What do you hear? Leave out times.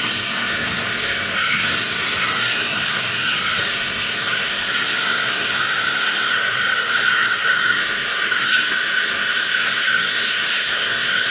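Jet engine running.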